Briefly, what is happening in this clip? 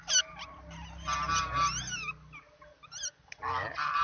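Otters making a string of short, high-pitched squeaks and chirps.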